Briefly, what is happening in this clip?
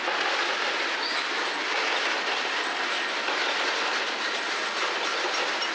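Covered hopper cars of a potash freight train rolling past steadily, a continuous noise of steel wheels on rail with repeated clicks as the wheels pass over rail joints.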